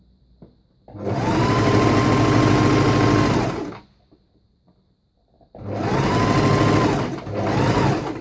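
Electric sewing machine stitching through dress fabric in three runs, each speeding up to a steady hum and then winding down: one long run of about three seconds, then two shorter runs back to back.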